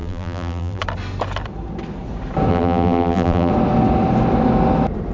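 Low hum of a pickup truck's cab with a few light clicks. About two and a half seconds in, a louder steady running noise with a held whine comes in suddenly and cuts off just as suddenly about two and a half seconds later.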